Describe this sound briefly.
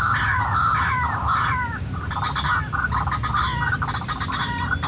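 White-breasted waterhen (ruak-ruak) calling: harsh, croaking notes repeated rapidly and without a break.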